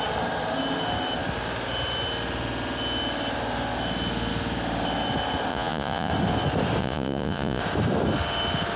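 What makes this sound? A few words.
boom lift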